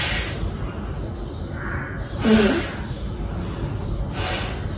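A woman's forceful breaths during a leg-raising exercise: three short rushes of air about two seconds apart, the middle one with a brief voiced sound.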